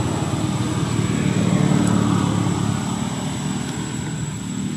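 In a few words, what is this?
vehicle engine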